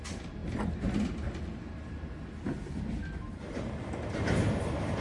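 Mumbai Rajdhani's Tejas coaches running at speed: a steady rumble of wheels on track with a few sharp clicks, growing louder about two-thirds of the way through.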